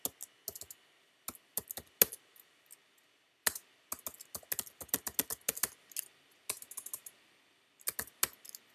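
Computer keyboard typing. Irregular runs of keystrokes with short pauses between them, and a fast run of keys in the middle.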